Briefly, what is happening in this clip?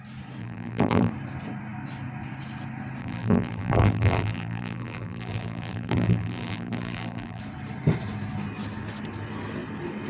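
Sharp, loud knocks from work on a plywood subwoofer cabinet.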